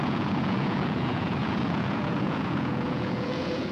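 Solid-propellant rocket motor of a Pershing missile firing: a loud, steady rushing noise that eases slightly in the last second.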